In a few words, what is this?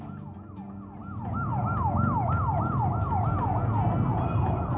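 siren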